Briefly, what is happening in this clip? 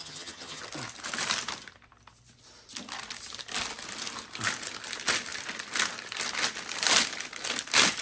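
Plastic packaging bags crinkling and rustling in irregular crackles as they are handled and pulled off a boxed inverter, with two short lulls.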